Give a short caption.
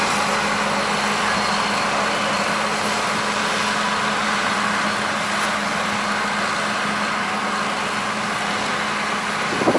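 Heavy diesel engines of a wheel loader and a semi-truck running steadily with a constant low hum as the loader tows the truck out of snow on a strap. The sound eases slightly over the last part.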